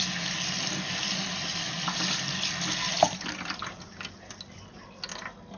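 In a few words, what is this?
water tap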